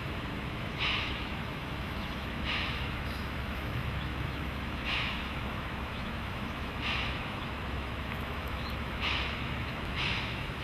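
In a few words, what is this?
steam locomotive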